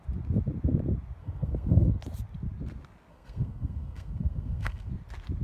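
Footsteps walking over dry, rocky ground: irregular low thuds with a few sharp clicks of stones.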